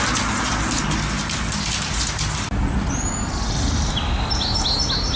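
Rapid clicking, then an abrupt change to outdoor ambience with a low rumble and a bird chirping a quick series of about five notes.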